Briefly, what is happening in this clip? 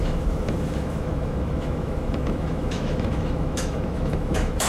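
Inside a KiHa 40 diesel railcar under way: a steady drone of the diesel engine and wheels rumbling on the rails, with a steady hum and scattered clicks and knocks.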